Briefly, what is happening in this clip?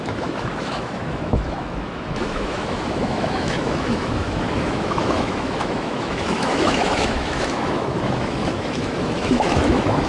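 Sea kayak paddled through light swell: water sloshing and splashing around the hull and paddle blades and washing against nearby rocks, with wind on the microphone.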